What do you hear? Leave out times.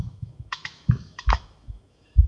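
Irregular clicks and soft knocks of handling noise, from fingers tapping and rubbing right against the phone and its microphone.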